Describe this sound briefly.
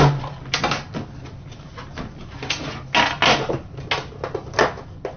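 Hands unwrapping and opening a cardboard hockey card box.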